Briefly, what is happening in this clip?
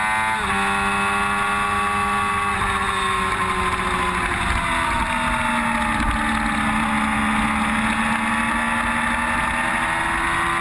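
Sport motorcycle engine running hard on track, its pitch falling as it slows for corners and climbing again under acceleration.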